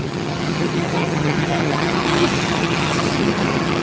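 A shallow river rushing over stones, growing louder over the first second and then steady, with a low steady hum underneath.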